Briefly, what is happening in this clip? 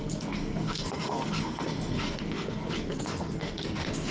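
A metal spoon scraping and clicking against the inside of a plastic bowl, in many short irregular ticks, along with eating sounds.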